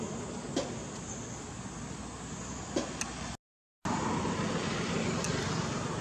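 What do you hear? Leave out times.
Steady road-traffic and motorbike noise, with a few sharp clicks.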